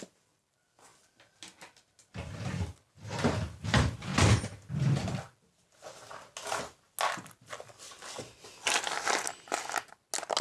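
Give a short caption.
Spring-loaded desoldering pump fired again and again to suck solder off a circuit board.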